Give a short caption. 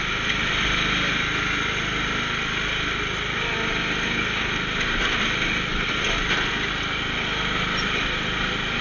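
Riding lawn mower's small engine running steadily while the mower is driven over rough bare dirt.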